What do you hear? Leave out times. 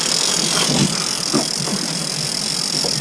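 Small aluminium fishing boat under way at trolling speed: a steady hiss with a high whine, and irregular light knocks against the hull.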